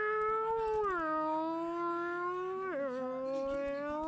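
A long howl-like call held on one note at a time, stepping down in pitch three times.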